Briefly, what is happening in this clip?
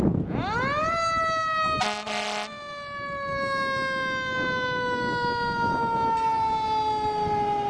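Fire engine responding with its siren: a short horn blast.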